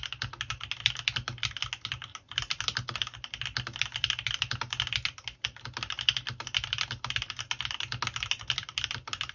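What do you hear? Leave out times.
Continuous fast typing on a CannonKeys Rekt1800 full-size mechanical keyboard fitted with lubed Gateron Ink Black V2 linear switches and PBT keycaps, a dense run of keystrokes with a few short breaks.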